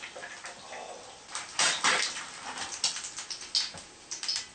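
A plate and cutlery clinking and clattering on a kitchen counter, with a sharp clatter of several knocks about two seconds in and lighter clinks after.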